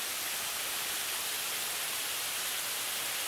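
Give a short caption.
Water rushing over a stepped rock waterfall cascade.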